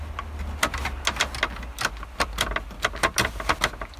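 Irregular sharp clicks and rattles of a Pure Highway H250S car radio head unit being worked in its metal DIN mounting cage, the clicking getting busier about half a second in. The cage's retaining clips are too slack to grab the unit.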